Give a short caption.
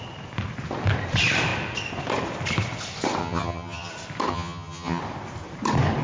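Tennis balls struck by a racket and bouncing on the court in an irregular run of sharp hits during a rally, with the player's footsteps between them.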